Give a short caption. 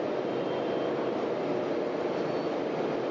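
Steady din of an indoor RC model-truck hall.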